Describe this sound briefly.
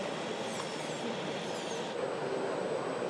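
Steady vehicle running noise from radio-controlled model vehicles.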